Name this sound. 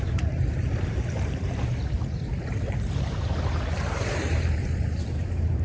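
lake waves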